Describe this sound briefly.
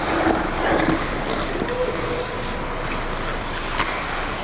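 Ice hockey skates scraping and carving on the ice, with sharp clacks of sticks and puck striking throughout.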